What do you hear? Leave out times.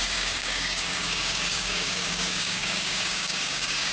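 Potato pieces frying in hot mustard oil in a kadai: a steady sizzle that starts loud as the potatoes drop in, with a utensil scraping and stirring them a few times.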